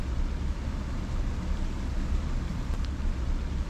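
Steady outdoor noise: wind buffeting the microphone, giving an uneven low rumble, over the hiss of a flowing creek.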